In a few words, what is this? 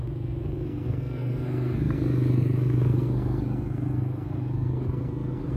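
vehicle engine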